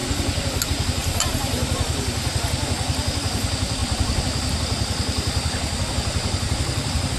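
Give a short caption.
A small engine running steadily in the background, a low even pulsing, with sharp metallic clinks of hand tools and small parts being handled.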